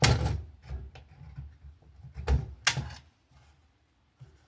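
Sharp clicks and knocks of a screwdriver and hands working at a circuit board in its metal housing, the loudest just after the start and about three seconds in, with lighter taps between.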